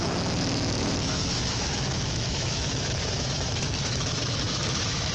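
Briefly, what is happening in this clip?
Motorcycles, many of them Harley-Davidson V-twins, riding past close by one after another, engines loud and steady with a few revs.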